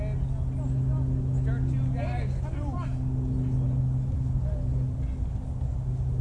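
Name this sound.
crowd voices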